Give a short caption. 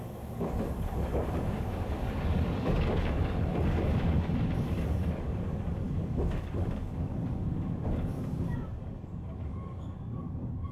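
Hankai Tramway tram running along its track, heard from the driver's cab.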